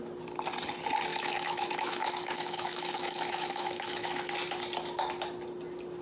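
Pink lemonade drink mix and water being shaken in a lidded cup, a rapid irregular rattling and sloshing that starts about half a second in and stops about five and a half seconds in, over a faint steady hum.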